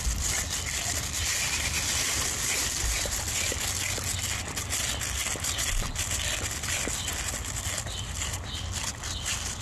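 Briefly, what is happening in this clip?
A dog licking food off a plastic-covered board: quick, irregular wet licks with crinkling of the plastic sheet under its tongue.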